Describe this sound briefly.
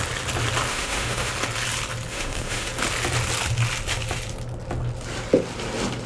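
Trading card packs being handled and opened: foil wrappers crinkling and tearing, with cards shuffled and tapped in many short rustles and clicks.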